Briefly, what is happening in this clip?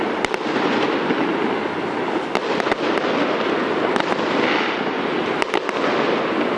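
Aerial fireworks bursting over a harbour: a continuous wash of noise with many sharp bangs at irregular intervals throughout.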